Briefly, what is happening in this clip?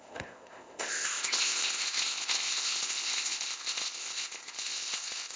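Two light clicks.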